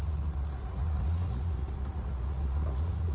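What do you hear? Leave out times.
A 2008 Jeep Wrangler Unlimited's 3.8-litre V6, fitted with Gibson headers and a full exhaust, runs at low speed as the Jeep crawls up a snowy trail in four-wheel drive. Its note rises and falls with the throttle. A few sharp cracks stand out.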